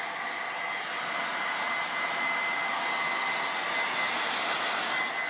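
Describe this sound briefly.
Hand-held hair dryer blowing steadily with a thin high whine.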